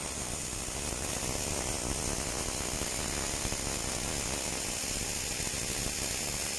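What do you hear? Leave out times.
Automatic MIG welding arc running along a container panel butt seam: a steady crackling hiss that holds an even level throughout.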